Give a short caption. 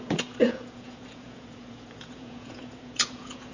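A person eating close to the microphone: irregular bites, crunches and chewing, with a few louder bites among them.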